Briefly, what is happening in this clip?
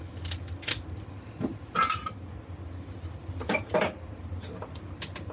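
Metal clanks and clicks of hand pliers and a light ballast's sheet-steel case being worked and set down on a wooden workbench, a dozen or so irregular knocks. A steady low hum runs underneath.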